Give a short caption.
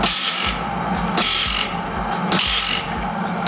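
Bandsaw blade sharpening machine running.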